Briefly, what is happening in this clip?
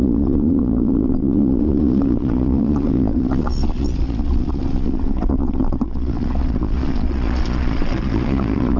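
Wind and road noise on the microphone of a camera riding on a bicycle: a steady low rumble.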